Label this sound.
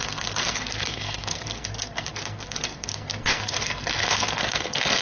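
packaging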